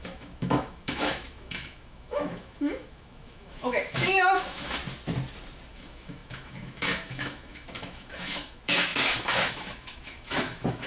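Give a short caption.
Cardboard packaging and trading cards being handled: irregular taps, clicks and sliding scrapes as a card box is opened and the cards are pulled out and sorted.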